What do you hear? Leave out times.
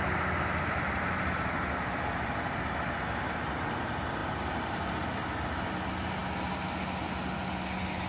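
Cog railway locomotive running while it stands at the station.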